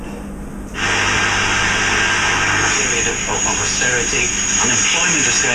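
Eddystone S680X valve communications receiver coming on air. About half a second in, a rush of static hiss starts with a low hum under it. From about two and a half seconds in, a broadcast voice comes through the hiss with a faint high whistle. This shows the receiver is still working after its voltage checks.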